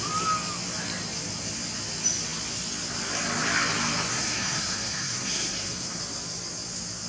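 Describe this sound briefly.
Steady high-pitched insect drone over a low, even hum, with a short rising-and-falling squeak early on and a couple of brief high chirps.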